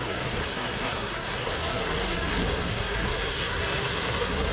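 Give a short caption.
A small engine running steadily at one speed.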